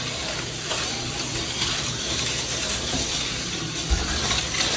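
Tyco HO-scale slot cars running on the plastic track: a steady, hissy whir.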